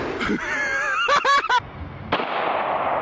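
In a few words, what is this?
gunshot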